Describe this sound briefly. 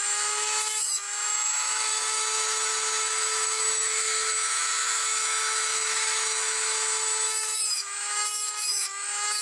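Dremel rotary tool on a flexible-shaft extension running at full speed with a steady high whine. Its cutoff wheel is dragged in light strokes up the teeth of a steel bow saw blade to sharpen them. With each touch the pitch dips and a gritty grinding joins in, in several short clusters of strokes.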